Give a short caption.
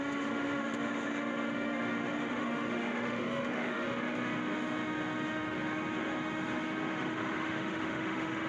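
Simulated car engine sound from a phone speedometer app: a steady engine drone whose pitch creeps slowly upward as the simulated speed rises toward 140 km/h.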